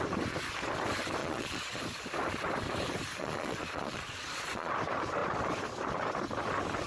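Wind buffeting the microphone on the deck of a moving ferry: an uneven rushing noise that swells and drops in gusts, strongest about five seconds in.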